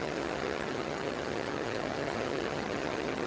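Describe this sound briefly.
River rapids rushing over and around granite boulders: a steady, even rush of white water.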